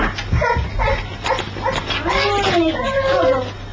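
A cat meowing: drawn-out calls that rise and fall in pitch, in the second half.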